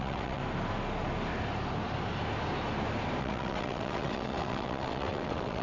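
Dongfeng B180 truck's diesel engine running steadily as the truck reverses.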